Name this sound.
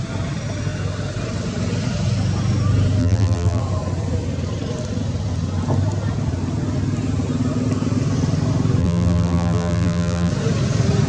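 motor vehicle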